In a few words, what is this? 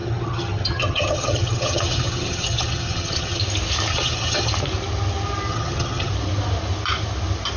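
frying onions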